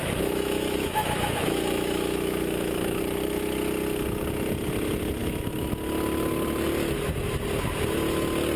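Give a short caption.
Go-kart engine heard from the driver's seat under racing load, its pitch rising and dropping again and again as the throttle comes on and off through the corners.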